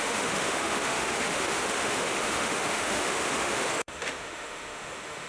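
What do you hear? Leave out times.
Fast-flowing river rushing over boulders.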